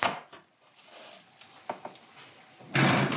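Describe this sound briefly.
Kitchen clatter as roasting dishes are handled: a ceramic baking dish set down on the countertop with a few quick knocks.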